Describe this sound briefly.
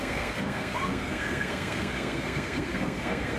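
A passenger train running along the line.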